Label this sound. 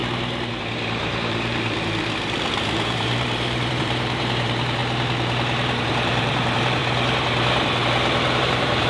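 tractor engine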